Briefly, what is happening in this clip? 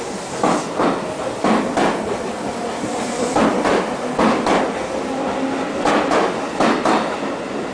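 Seibu Railway electric commuter train pulling out of the station, its wheels knocking in quick pairs (the two axles of each bogie) over a rail joint, the pairs coming a little closer together as the train gathers speed.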